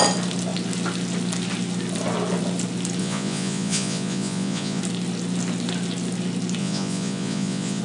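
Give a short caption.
Food sizzling in a frying pan over a steady low hum, with short clinks and knocks of a utensil against the pan now and then.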